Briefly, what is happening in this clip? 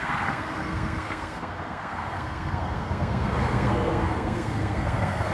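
Highway traffic passing close by.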